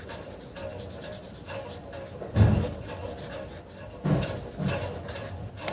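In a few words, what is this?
marker pen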